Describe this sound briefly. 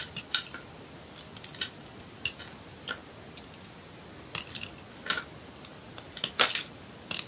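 Utility-knife blade cutting into a dry bar of soap, with the soap also crumbled between the fingers: faint, irregular crisp crunches and scraping clicks, a few louder snaps among them.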